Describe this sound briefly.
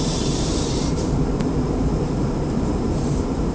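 Steady low rumble of an airliner cabin in flight, engine and airflow noise heard through the fuselage.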